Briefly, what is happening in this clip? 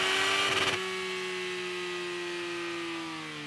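Suzuki GSX-S 1000's inline-four engine running through an SC-Project CR-T slip-on muffler, revved with the rear wheel spinning. The revs climb and hold, fall back.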